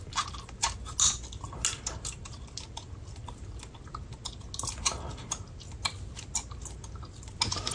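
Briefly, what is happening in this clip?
Chewing gum close to the microphone: an irregular run of small wet clicks and smacks.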